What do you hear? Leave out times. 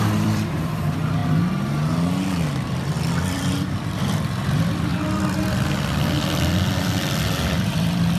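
Several front-wheel-drive demolition derby cars' engines revving at once, their pitches rising and falling over each other. A few sharp crashes of cars hitting cut through.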